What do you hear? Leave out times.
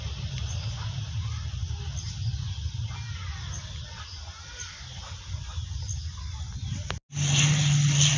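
Outdoor airfield ambience: a low steady rumble with faint bird chirps. After a sudden cut, the louder, steady low engine drone and high hiss of a twin-turboprop airliner on landing approach.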